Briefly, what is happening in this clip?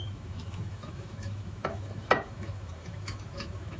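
Scattered small metallic clicks and taps of a hex key turning screws and of screws being handled on the laser head's aluminium housing, over a low steady hum.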